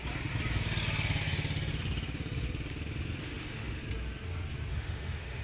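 Motorcycle engine running, swelling a little about half a second in and then settling to a steady rumble.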